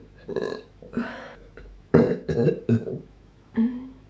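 A woman retching and burping from hangover nausea: several short, rough gagging heaves in a row.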